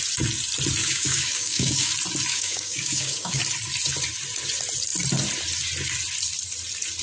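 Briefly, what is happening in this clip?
Sliced onions sizzling in hot oil in an electric pressure cooker's inner pot, while a spoon stirs them, scraping and knocking against the pot at irregular moments.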